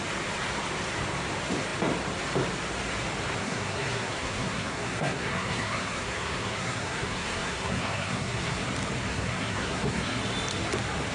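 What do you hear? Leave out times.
Steady rushing background noise with a low hum, broken by a few light knocks and clicks.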